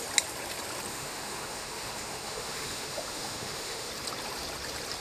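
Steady hiss of running water, like a small stream or trickle, with one sharp click about half a second in.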